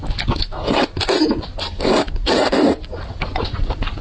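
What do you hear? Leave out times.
Close-miked eating of glass-noodle soup: wet chewing and smacking with many short clicks.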